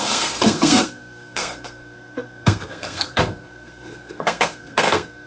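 Mac Pro's aluminium processor-and-memory tray sliding out of the case with a scrape, then scattered metallic clicks and knocks as it is handled and set down on the desk.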